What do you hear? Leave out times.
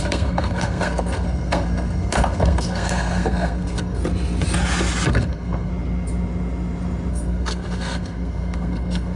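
Clear plastic clamshell food container being handled and its tape peeled off, the thin plastic crackling and clicking irregularly.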